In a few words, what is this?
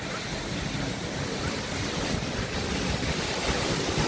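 ocean waves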